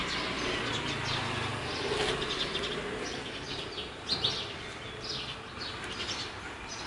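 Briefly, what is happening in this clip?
Small birds chirping: short, high, repeated chirps over steady outdoor background noise.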